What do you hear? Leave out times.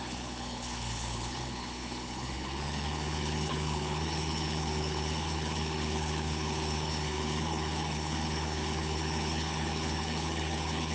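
Diesel engines of a semi tractor and a truck-mounted forklift running at idle while the forklift unloads the flatbed.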